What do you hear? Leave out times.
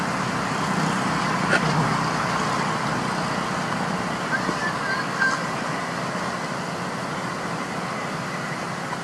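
Steady outdoor background noise.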